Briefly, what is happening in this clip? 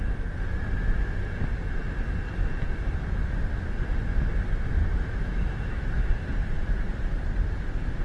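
Vehicle running while on the move, with steady wind rumble on the microphone.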